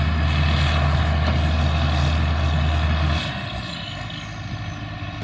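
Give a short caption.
Diesel farm machinery running steadily.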